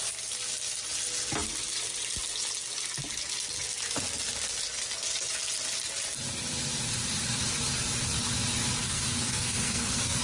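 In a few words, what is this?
frying meat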